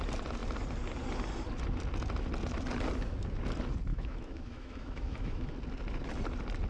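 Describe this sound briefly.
Wind buffeting the microphone of a camera mounted on a Santa Cruz Bronson mountain bike ridden fast down a dirt trail. Tyres rumble over the dirt, and the bike knocks and rattles over bumps throughout.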